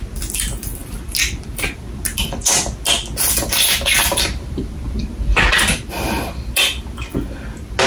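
Snow crab shells being snapped and cracked open by hand: a scatter of sharp cracks and clicks, with a quick run of them a few seconds in and single cracks near the end.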